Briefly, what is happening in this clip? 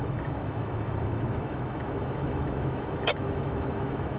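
Steady low rumble of a vehicle driving through a dust storm, heard inside the cabin: wind and road noise.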